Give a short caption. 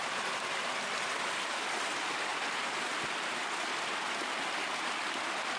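Water from a small hot-spring-fed waterfall cascading over rocks: a steady, even rush and splash of falling water.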